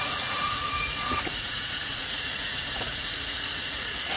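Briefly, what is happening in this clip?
Sawmill saw cutting through wood.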